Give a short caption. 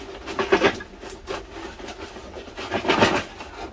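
Cardboard toy box being handled as its cardboard insert is worked and slid out: irregular scraping and rustling, with a few louder scrapes and knocks.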